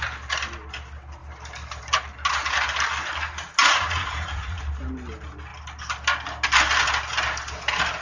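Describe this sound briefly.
Pliers working fence wire at the crossings.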